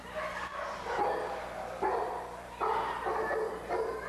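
A pit bull barking repeatedly, several barks about a second apart. It is the adult male standing his ground and barking at a person during a behaviour evaluation.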